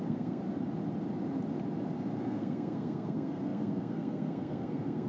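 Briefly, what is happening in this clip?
Airliner cabin noise in flight shortly after takeoff: the jet engines and rushing air make a steady low rumble that does not change.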